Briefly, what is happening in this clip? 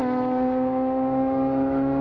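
Drag-racing superbike engines at full throttle, a high whine whose pitch climbs and drops back at each upshift, several times over.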